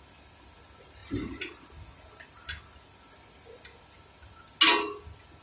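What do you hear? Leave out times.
Irregular metal clinks and knocks from hand work on the front differential and transmission jack under a lifted vehicle. There are several separate strikes.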